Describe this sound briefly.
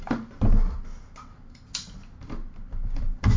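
Hands unwrapping and opening a box of Upper Deck The Cup hockey cards: crinkling and tearing of the wrap, cardboard sliding and rubbing, with scattered knocks and taps as the box and its tin are handled.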